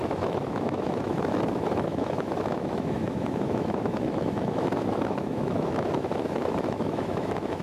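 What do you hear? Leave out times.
A 29-foot Maxum cruiser running steadily across open sea: a constant engine drone mixed with the rush of wind and water past the hull.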